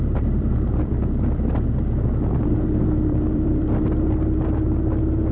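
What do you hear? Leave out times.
Kawasaki VN750 Vulcan's V-twin engine running steadily while the bike climbs at cruising speed, a constant low drone.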